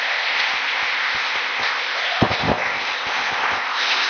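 Congregation applauding, a steady patter of clapping that swells slightly near the end, with a brief thump about two seconds in.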